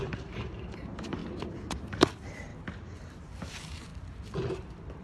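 A basketball thumping on an outdoor court a couple of times, with a sharp knock about two seconds in.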